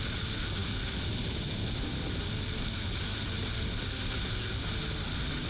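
Rusi Gamma 200cc motorcycle cruising at a steady highway speed. Its engine and the wind rush over the microphone make one loud, unbroken rumble.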